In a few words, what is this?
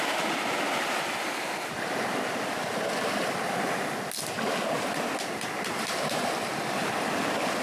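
ocean waves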